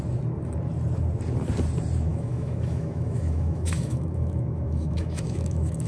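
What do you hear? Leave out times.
Album packaging and its paper and plastic contents being handled by hand: scattered light scrapes, rustles and clicks over a steady low hum.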